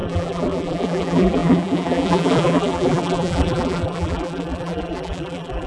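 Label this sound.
ocean waves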